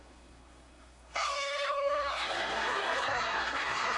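A handheld air horn blasts once, suddenly, about one and a half seconds in, sounded close behind a man's head as a prank scare. The short, loud blare gives way to a loud, even rush of noise.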